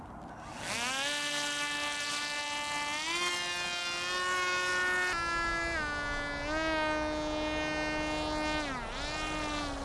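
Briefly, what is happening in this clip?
Electric motor and propeller of a small thin-foam RC F-22 model plane whining in flight.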